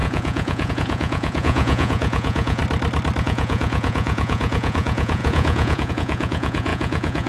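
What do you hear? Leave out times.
Old 25 hp Peter stationary diesel engine running steadily, its firing beats coming as an even, rapid pulse.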